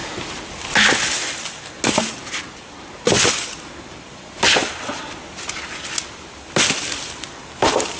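Dead branches being stacked onto a wood pile, giving about six sharp wooden knocks and cracks roughly a second apart.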